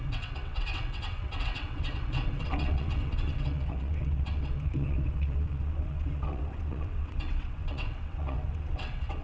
Sabrina Footbridge, Worcester, UK - Sabrina Bridge
The Sabrina Footbridge is cantilevered and when warm expands and scratches the eastern end against the concrete as people walk making the structure shake slightly. This was captured with a very inexpensive contact microphone clamped to the handrail at the point where the sound is produced. MixPre 3.
23 June 2019, ~13:00